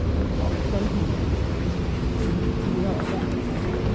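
Steady wind noise rumbling on the microphone, with people talking faintly in the background.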